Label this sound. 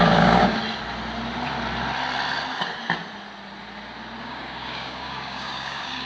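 dump truck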